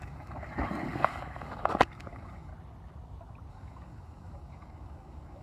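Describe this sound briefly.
Young Chesapeake Bay retriever splashing into the water off the bank.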